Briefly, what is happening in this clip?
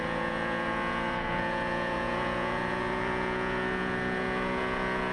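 Porsche 911 RSR's flat-six racing engine heard from inside the car at full throttle, its pitch climbing through the revs.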